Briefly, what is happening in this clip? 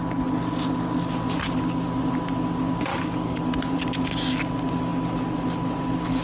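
Shredded iceberg lettuce handled by fingers in a foam tray: scattered soft crackles and rustles, in short clusters, over a steady low hum.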